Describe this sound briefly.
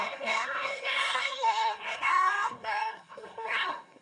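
Children's high-pitched voices calling out and singing long held notes while playing, with no clear words.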